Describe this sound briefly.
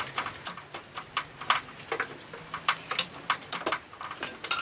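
Irregular light clicks and clinks of hands and tools working on parts in a car's engine bay.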